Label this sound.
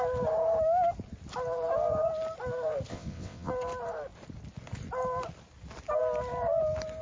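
beagle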